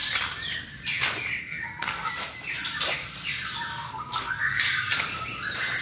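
A caged songbird singing a busy run of varied whistled notes and chirps, broken by short fluttering sounds.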